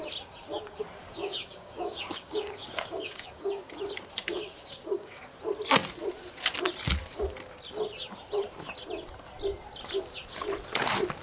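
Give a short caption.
Hand pruning shears snipping through peach tree branches, with sharp snips at irregular intervals and twigs rustling. Birds chirp and poultry cluck in the background.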